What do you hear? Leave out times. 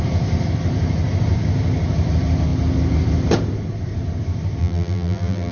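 Truck engine idling steadily.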